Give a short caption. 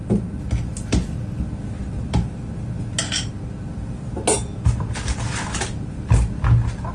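Kitchen knife chopping strawberries on a chopping board: about ten sharp, unevenly spaced knocks of the blade striking the board.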